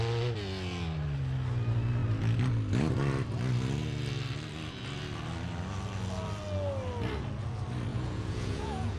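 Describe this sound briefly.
Several sidecar motocross outfits' engines racing past, revving up and falling back again and again, with more than one engine note overlapping as the pack follows the leader.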